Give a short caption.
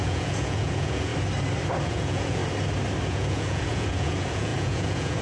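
Kitchen range hood exhaust fan running with a steady low hum over a pan cooking on the stove.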